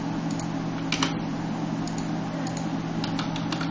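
Computer keyboard keystrokes: scattered clicks, a short cluster about a second in and a quicker run of strokes near the end, over a steady low hum.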